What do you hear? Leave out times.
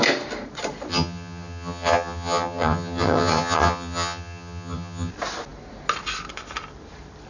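Bench drill press motor starting and running steadily with a low hum, spinning a fire piston's metal rod while a file is held against the rod's tip to cut an O-ring groove.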